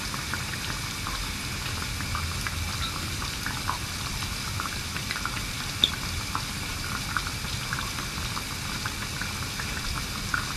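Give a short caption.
Churro dough frying in hot oil in a small saucepan: a faint, steady sizzle with scattered tiny crackles.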